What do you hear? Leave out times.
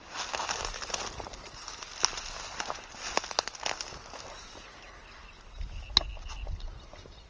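Close rustling and crackling of dry reed stems and handling noises as a fishing rod and line are handled.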